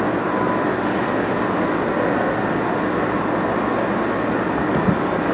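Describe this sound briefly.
A steady mechanical drone.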